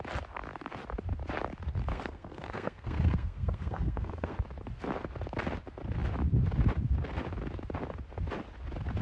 Soundscapes > Nature
snow walking
some footsteps sounds of me in the snow. recorded off my iPhone
cold, crunch, feet, foley, foot, footstep, footsteps, freeze, frost, ice, snow, snowy, step, steps, walk, walking, winter